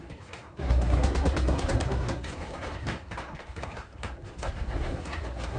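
Racing pigeons feeding at a wooden trough feeder: many quick, irregular clicks of beaks pecking mixed seed, with pigeons cooing. A low rumble sets in suddenly about half a second in.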